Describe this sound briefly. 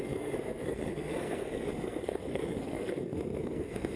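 BMW K1600GT motorcycle's inline-six engine running at a steady road pace, with wind rushing over the microphone. The engine note rises slightly a few times as the rider accelerates.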